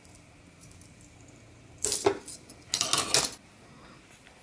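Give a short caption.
Scattered metallic clicks, clinks and jingles of small knives being handled: a key ring on a small folding knife jingling, and a small metal tin box being opened and its contents handled.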